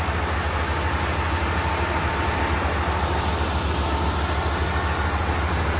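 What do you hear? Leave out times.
Massey Ferguson 385 tractors' diesel engines running steadily under heavy load while hauling a loaded sugarcane trolley through sand.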